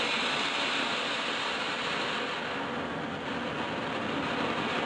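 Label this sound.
firework fountain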